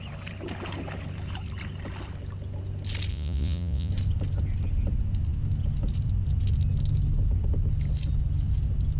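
A small bass being landed into a kayak: clusters of clicks and metallic jangling, strongest about two and a half to three and a half seconds in as the fish is swung aboard shaking on the lure. Under it runs a steady low rumble that grows louder in the second half.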